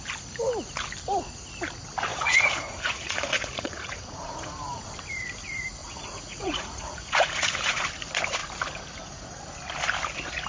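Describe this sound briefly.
Muddy shallow water sloshing and splashing as a person wades in it and gropes through it by hand.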